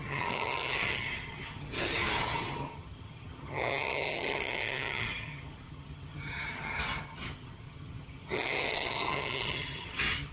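A woman breathing hard through her nose and mouth as she moves through a yoga flow: three long noisy exhalations about four seconds apart, with two short sharp sounds between them.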